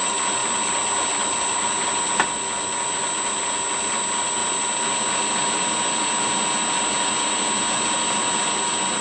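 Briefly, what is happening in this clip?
VFD-driven metal lathe switched on.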